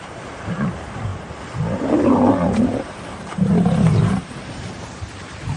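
Two loud, deep animal roars, the first about one and a half seconds in and the second about three and a half seconds in, a shorter one before them, over splashing water as a hippo and lions clash in a river.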